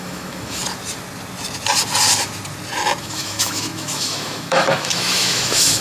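Hard plastic being handled: a Becker Map Pilot navigation module rubbed and slid into its black plastic holder, with faint scraping throughout. A small click about one and a half seconds in, then two sharp clicks close together about four and a half seconds in as the plastic parts meet.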